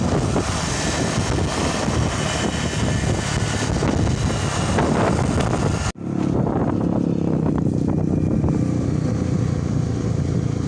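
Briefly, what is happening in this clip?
A motorcycle riding along the road, with its engine and road noise mixed with wind buffeting the microphone, steady throughout.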